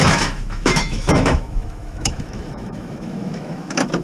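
A small child's bicycle being shoved into a van's packed cargo area: its metal frame and wheels clatter and knock against the load, with several thumps in the first second and a half, a lighter click a little later, and another knock near the end.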